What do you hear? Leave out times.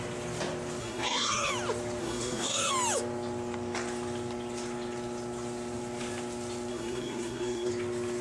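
Maine Coon kitten mewing: a string of short, high-pitched mews that each rise and fall in pitch.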